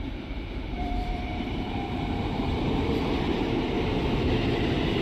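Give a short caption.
Former Tokyo Metro 6000 series electric commuter train running into the station, its wheels and running gear growing louder as the cars draw alongside.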